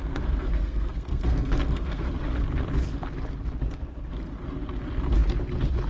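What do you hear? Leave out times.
Wind buffeting an action camera's microphone during a mountain bike ride on a dirt singletrack, a steady low rumble with frequent small clicks and rattles from the bike over rough ground.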